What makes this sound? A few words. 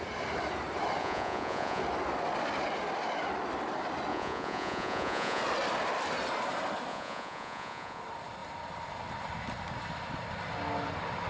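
train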